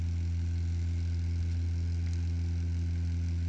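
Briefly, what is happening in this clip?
Turboprop airliner's engines and propellers droning steadily inside the passenger cabin on approach.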